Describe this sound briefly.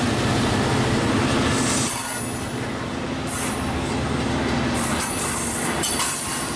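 A diesel-hauled Long Island Rail Road train of C3 bilevel coaches rolling past and pulling away around a curve. Its wheels run noisily on the rails and squeal in places, over the steady low drone of the locomotive.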